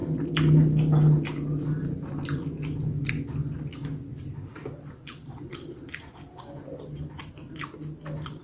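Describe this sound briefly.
A person chewing a mouthful of rice and fried fish close to the microphone.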